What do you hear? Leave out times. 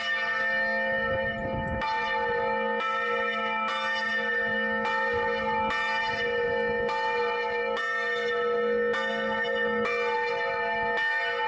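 Large bronze church bell swinging and ringing.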